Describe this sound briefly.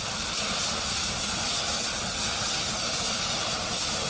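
Ignited pressurised hydrocarbon release from a pipe burning as a jet fire: a loud, steady rushing noise.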